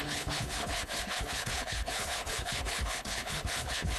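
Sheet of corrugated cardboard shaken rapidly back and forth, scraping on the surface beneath it: an even run of rubbing strokes, several a second.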